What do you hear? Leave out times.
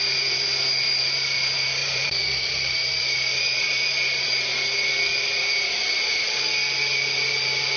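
Double Horse 9088 Apache coaxial RC helicopter in flight: its electric motors and spinning rotors make a loud, steady high-pitched whine that sounds like spinning turbines.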